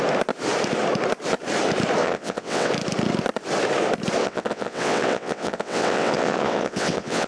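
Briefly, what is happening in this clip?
Fireworks batteries firing a continuous barrage.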